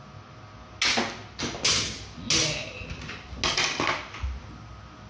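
Plastic toy dart revolver handled and set down on a hard table: five sharp plastic clacks over about three seconds, the first two loudest.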